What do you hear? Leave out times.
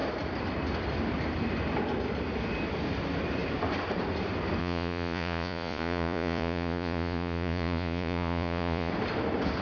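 Liebherr 974 demolition excavator's diesel engine and hydraulics running under load as its long-reach demolition attachment tears at the steel walls of an oil tank, with metal screeching, grinding and clanking.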